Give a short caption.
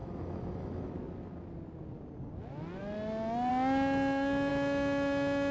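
Onboard sound of a Flite Test Mighty Mini F-22's electric motor and propeller.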